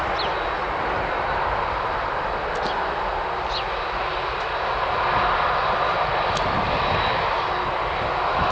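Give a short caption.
Boeing 767-400ER's twin General Electric CF6-80C2 turbofan engines running at low thrust as the airliner taxis: a steady jet rush with a faint high whine.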